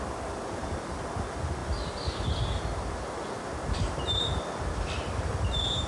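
Outdoor ambience: a low, uneven rumble with a few short, high bird chirps about one and a half, four and five and a half seconds in.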